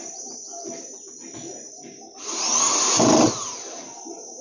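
Cordless drill-driver running once for about a second, speeding up and then winding down, as it drives a screw into a speaker cabinet. It is loudest just before it stops.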